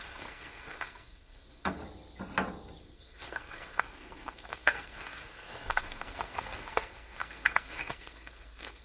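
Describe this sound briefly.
A plastic bag rustling on and off while pieces of scrap lumber are laid on a metal grill grate, with scattered wooden clacks and knocks as the sticks are stacked.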